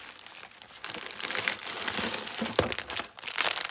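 Clear plastic packaging and tissue paper crinkling as a plastic-wrapped pack of precut fabric squares is pulled out of a box. The crinkling builds about a second in, with a few sharper crackles near three seconds in.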